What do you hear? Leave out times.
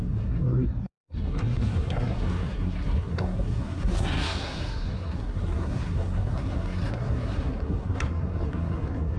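Wind rumbling on an action-camera microphone by the water, broken by two brief silent gaps.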